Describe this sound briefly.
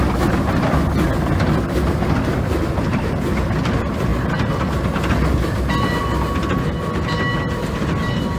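Cass Scenic Railroad Shay No. 6, a geared steam locomotive, moves slowly past and pulls away with its cars, its rumble and clanking growing fainter.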